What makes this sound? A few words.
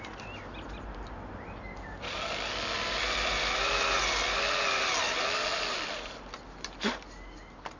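drill, whistle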